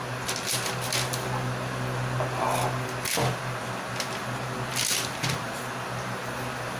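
Clear plastic sheet crinkling and crackling under hands that roll up strips of potato dough, in a few sharp crackles, the loudest about three seconds in, over a steady low hum.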